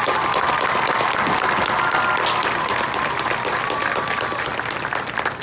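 Audience applauding and cheering after a marching band's piece ends, with many sharp claps and some voices held in cheers. It dies away near the end.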